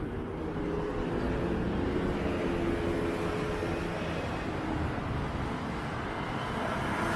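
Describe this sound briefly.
Road traffic on a city street: cars and other motor vehicles driving past under a steady rumble.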